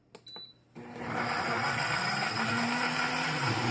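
A click and a short beep as the Blend button is pressed on an Instant countertop blender at speed 10, then about a second in its motor starts and runs loud and steady, chopping walnuts and avocado in water. Its low hum drops in pitch near the end.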